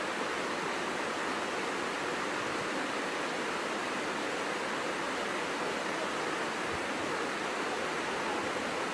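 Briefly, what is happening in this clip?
Waterfall cascading over rocks.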